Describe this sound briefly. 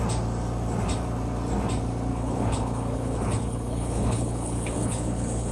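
Märklin Z scale 8102 steam locomotive's small three-pole motor running steadily with a low hum.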